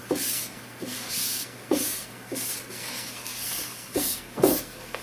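A cloth rubbing over a graphics card's GPU in several short, faint strokes, wiping off the thermal grease, over a low steady hum.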